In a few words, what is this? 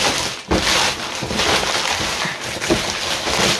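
plastic bag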